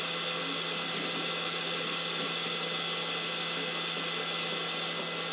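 Hot-air gun of a YiHua 853D rework station blowing steadily in its cradle, the fan running on to cool the heating element: an even whirring hiss with a constant hum.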